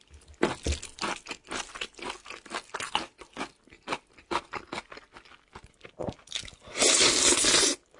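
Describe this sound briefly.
Close-miked eating: crisp crunches and chewing through bites of fried breaded cutlet and cucumber.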